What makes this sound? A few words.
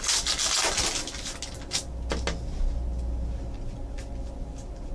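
card pack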